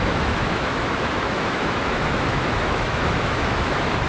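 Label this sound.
stream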